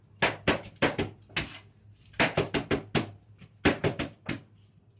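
Shawarma meat being chopped with a knife on a cutting board: quick runs of three to five sharp knocks, again and again, over a steady low hum.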